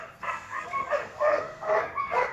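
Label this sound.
dog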